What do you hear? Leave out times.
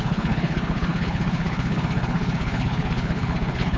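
Gas engine of a portable bandsaw mill running at low speed.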